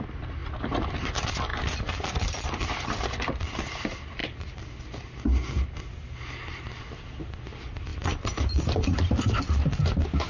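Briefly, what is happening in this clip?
A cat moving about and pawing at things close to the microphone: scattered scuffles and taps.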